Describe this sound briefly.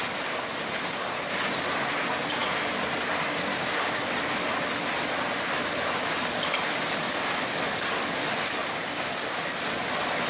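1981 Bobst SP 102 E flatbed die-cutting press running in production.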